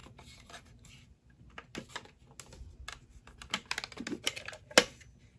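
Hard plastic toy rice cooker being handled: a run of light plastic clicks and taps, then one sharp click about four and a half seconds in as its hinged lid is unlatched and swung open.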